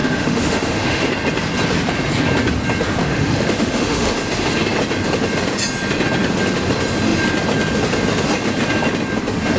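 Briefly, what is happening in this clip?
Double-stack container cars of a CN intermodal freight train rolling past at speed: a steady loud rumble with wheel clatter, and a thin steady high ring over it.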